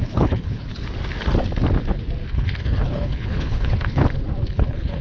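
Wind buffeting the microphone and tyres rumbling over a sandy dirt track as a gravel bike rides along, with frequent sharp knocks and rattles from the bike jolting over bumps.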